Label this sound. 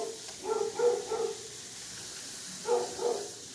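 dog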